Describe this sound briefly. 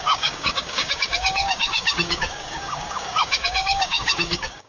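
Purple swamphen (kalim) calling.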